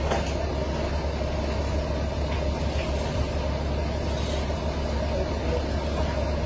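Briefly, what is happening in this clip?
Steady low diesel rumble of a standing passenger train's engine running at idle, with a few faint clicks.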